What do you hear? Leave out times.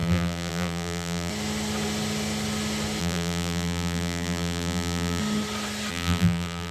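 Noisy electric kitchen blender running continuously, grinding raw chillies, garlic, shallots, galangal, turmeric, lemongrass and ginger into a spice paste.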